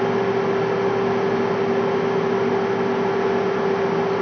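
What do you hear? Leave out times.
A steady electrical hum at one unchanging pitch over a constant hiss.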